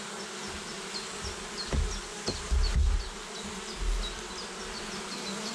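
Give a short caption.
Honeybees buzzing in a steady hum over an open hive while the frames are worked.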